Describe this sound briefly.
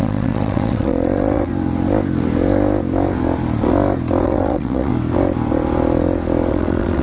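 Dirt bike engine heard from on the bike while it is ridden along a trail.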